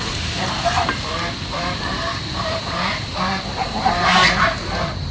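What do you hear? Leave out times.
Chopped garlic sizzling in hot oil in a wok, with a sharp tap of the wooden spatula on the pan early on. Over it, birds call repeatedly in short pitched notes.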